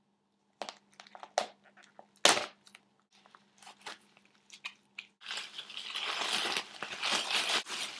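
Plastic emergency rain poncho and its packet being handled: scattered sharp crinkles as the packet is opened, then, a little past halfway, continuous crinkling and rustling as the thin plastic sheet is shaken out.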